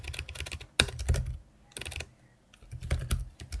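Typing on a computer keyboard: quick runs of keystrokes, broken by two short pauses in the middle.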